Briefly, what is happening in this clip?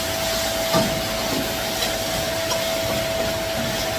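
Cooking on a gas stove: a steady hiss with scattered light clinks of a utensil against a pot, over a steady faint tone.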